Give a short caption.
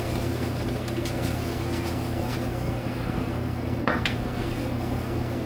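Shaving brush working lather over a bald scalp, a faint irregular scrubbing, over a steady low mechanical hum.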